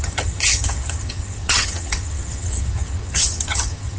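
Black origami paper being torn by hand in a few short rips, about a second apart.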